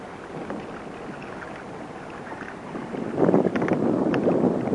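Water splashing and rushing along the hull of a Hobie Mirage sailing kayak, with wind on the microphone; it turns louder and rougher about three and a half seconds in.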